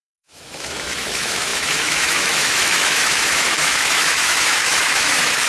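Crowd applause fading in over about a second and then holding steady as a dense, even clatter of clapping.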